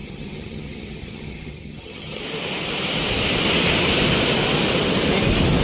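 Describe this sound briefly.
Wind blowing across the microphone.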